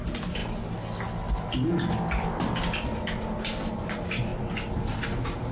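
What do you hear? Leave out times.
Eating by hand: rice and curry squished and scooped against steel plates, with chewing and wet mouth clicks, many small sharp sounds in quick succession.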